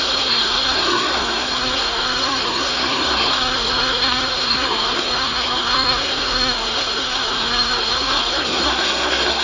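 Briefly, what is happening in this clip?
ALIGN 500 DFC electric RC helicopter hovering, a steady whine of its motor, gears and spinning rotor made of several held tones.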